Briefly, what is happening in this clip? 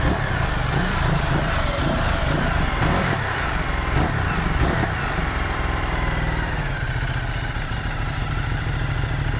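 Ducati Multistrada 1260 Pikes Peak's 1262 cc Testastretta L-twin running steadily through a Termignoni carbon slip-on silencer. The exhaust note is very quiet and lacks the typical twin-cylinder sound, which the owners call the wrong sound for this bike.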